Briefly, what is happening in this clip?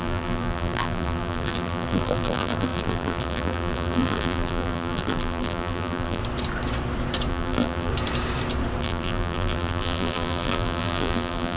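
Scattered light clicks and taps of small metal screws and plastic kettle parts being handled and fitted, over a steady low hum.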